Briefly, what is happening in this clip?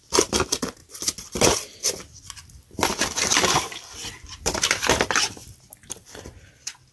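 Clear plastic wrapping rustling and crinkling as a power adapter and its cord are pulled out of their bag and handled, with a few sharp knocks.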